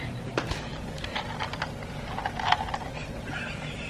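Close-miked mouth sounds at the rim of a plastic cup, ASMR-style: scattered small clicks and smacks.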